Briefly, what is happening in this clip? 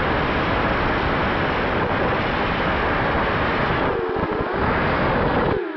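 Racing quadcopter's Sunnysky 2204 brushless motors and propellers whining loudly through the onboard camera's microphone, over a dense rush of air noise. The pitch rises and falls with the throttle.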